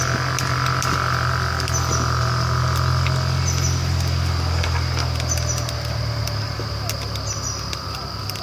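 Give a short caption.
Wood fire burning in a brick bottle-neck kiln, giving scattered sharp crackles and pops, over the steady high trill of crickets.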